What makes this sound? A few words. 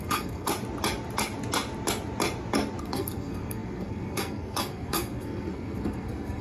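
axe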